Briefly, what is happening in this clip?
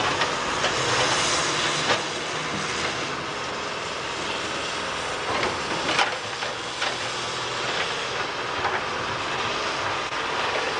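Heavy demolition machinery working on rubble: a steady engine drone with intermittent clanks and knocks.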